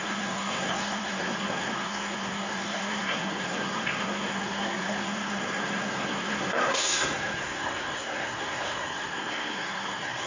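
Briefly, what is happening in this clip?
100 kVA resistance seam welder running a weld.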